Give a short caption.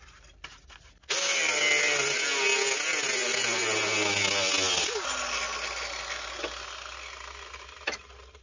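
Angle grinder with a thin cutting disc cutting through the head of a rusted lower-arm bolt that has seized in its bush sleeve, running under load with its pitch wavering.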